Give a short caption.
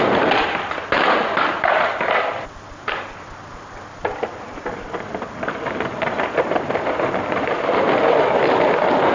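Skateboard wheels rolling over paving slabs, growing louder as the skater comes closer.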